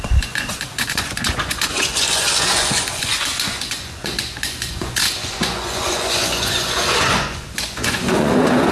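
Handling noise from a phone microphone as the phone is carried through a doorway: scattered clicks and rustling, then a louder rubbing rumble near the end.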